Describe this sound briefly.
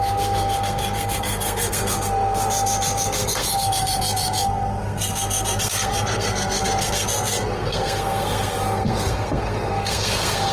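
Knife blade of K390 steel stroked across a Venev F400 diamond sharpening stone.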